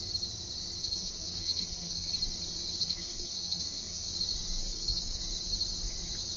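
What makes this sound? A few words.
cricket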